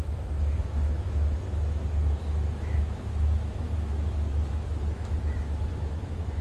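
Wind buffeting the microphone outdoors: a loud, gusty low rumble that rises and falls from moment to moment.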